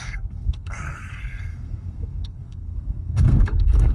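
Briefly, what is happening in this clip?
Car driving slowly along a town street: a steady low rumble of engine and road.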